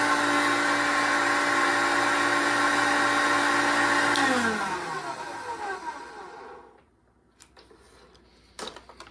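A 1990 Hoover Concept One upright vacuum cleaner runs steadily, then is switched off with a click about four seconds in. Its motor winds down, the whine falling in pitch over about two seconds until it stops. A few faint clicks and a short knock follow.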